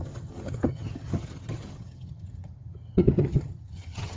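Cardboard box flaps and a plastic bag rustling and crinkling as a new baseball glove is pulled out of its packaging, with a dull thump about three seconds in.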